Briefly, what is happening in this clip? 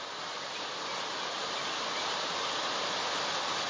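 Mountain stream cascading down a rocky forest waterfall.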